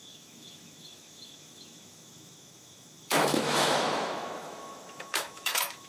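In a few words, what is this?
rifle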